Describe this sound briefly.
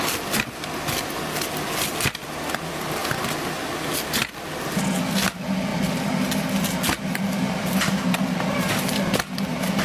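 A lever-arm chopping knife hinged to a wooden board chops through crispy fried chicken.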